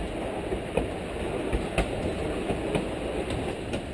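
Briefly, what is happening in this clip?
Narrow-gauge passenger train rolling along the track: a steady rumble of wheels on rail.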